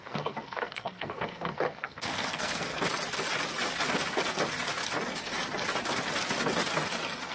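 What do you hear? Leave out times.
Hail and rain striking a canoe hull overhead as scattered sharp taps over a steady hiss.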